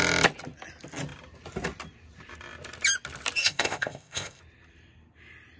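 Nails squealing and wood creaking and cracking as nailed oriented strand board is pried off wooden benchwork. A loud squeal first, then a run of sharp cracks and short squeaks that die away about two thirds of the way through.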